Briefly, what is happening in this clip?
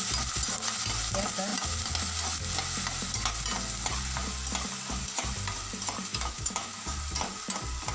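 Ginger-garlic paste sizzling in hot oil in a non-stick kadai on a low flame, while a metal slotted spoon stirs it, scraping and tapping against the pan many times over.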